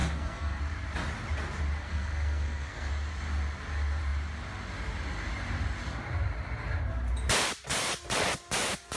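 Steady low rumble inside a fairground horror attraction. Near the end comes a quick run of about five short, loud hissing blasts.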